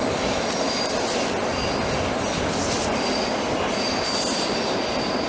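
A train rolling on yard track: a steady rolling noise with a thin, high wheel squeal that comes and goes several times.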